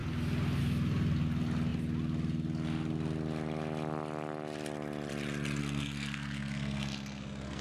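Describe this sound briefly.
Piston engine and propeller of a light airplane running at high power on a takeoff run.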